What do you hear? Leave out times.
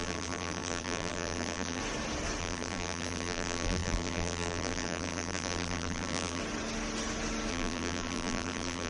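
Hydraulic waste-paper baler line running: a steady machine hum and rumble.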